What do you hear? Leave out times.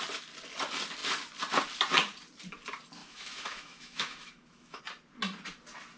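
Packaged goods being handled: rustling and crinkling of packaging with scattered light knocks.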